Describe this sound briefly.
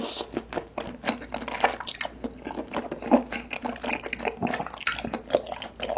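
Close-up eating sounds: wet, sticky chewing of chewy Chinese glass noodles and rice cakes in spicy tteokbokki sauce.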